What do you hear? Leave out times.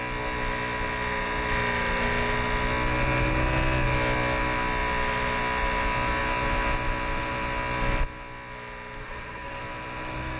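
Small RC airplane's motor and propeller running, heard from a camera on board the plane: a steady whine whose pitch wavers a little with the throttle.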